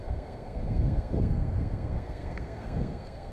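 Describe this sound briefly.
Wind buffeting the microphone of a bike-mounted camera while riding, a low rumble that swells and fades.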